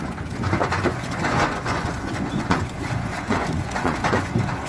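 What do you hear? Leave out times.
Sugar beets pouring off the Grimme Rexor 630 harvester's unloading elevator into a trailer: a dense, irregular clatter of beets knocking against each other and the trailer, with the machine's engine running underneath.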